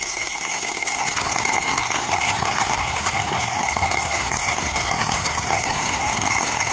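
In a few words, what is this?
toy track booster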